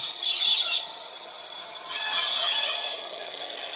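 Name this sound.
model train sound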